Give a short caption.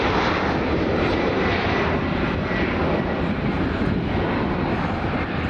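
The four Engine Alliance GP7270 turbofans of an Airbus A380-861 running at taxi power as the airliner rolls along the taxiway.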